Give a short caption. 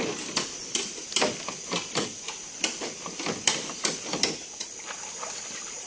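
Water trickling and splashing in irregular spurts.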